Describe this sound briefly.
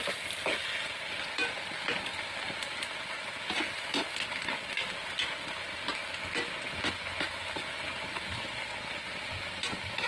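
Pan of food sizzling over a wood fire while bitter gourd shoots are stirred in, with many sharp clicks and taps of the utensil against the metal pan.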